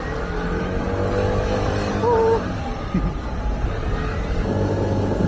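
Motor scooter running while being ridden, heard from on board with steady engine, wind and road noise. It cuts in abruptly, and a brief pitched tone sounds about two seconds in.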